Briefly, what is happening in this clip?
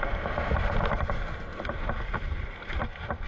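Mountain bike descending a rough dirt trail: a steady rumble from the tyres and frequent irregular knocks and rattles as the bike goes over bumps.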